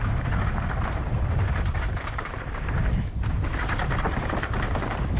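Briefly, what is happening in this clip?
Dirt bike engine ridden hard along a dirt trail, its revs surging and easing, under a heavy wind rumble on the microphone.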